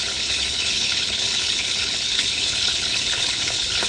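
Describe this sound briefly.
Chicken sizzling steadily in hot oil in an enameled cast iron Dutch oven, with faint scattered crackles.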